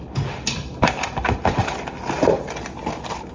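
Crinkling of the plastic inner bag of a box of buttermilk pancake mix as it is opened and handled, with scattered clicks and knocks of kitchen things being moved; the loudest knock comes about two and a half seconds in.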